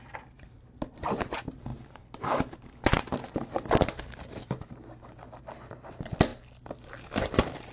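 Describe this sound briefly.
Plastic wrapping on a trading-card box being torn and crinkled as the box is opened, with sharp clicks and taps of cardboard being handled.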